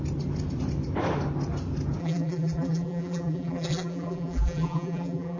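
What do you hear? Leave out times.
Dog-grooming shears snipping the hair on a Scottish terrier's face: a few sharp metallic snips spaced apart.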